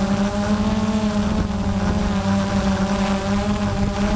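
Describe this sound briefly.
Multirotor drone's motors and propellers buzzing loudly at a steady pitch, heard through its own onboard camera, the pitch wavering slightly as the motors adjust to hold the drone in the air.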